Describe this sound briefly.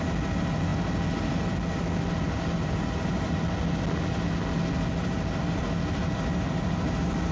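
Helicopter engine and rotor noise heard from inside the cabin in flight: a loud, steady drone with a few faint steady whines above it.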